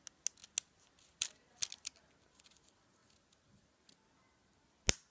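Light plastic clicks and scrapes of a flat ribbon cable being worked into a small connector on an LCD circuit board, a handful of quick clicks in the first two seconds, then one sharp, much louder click near the end.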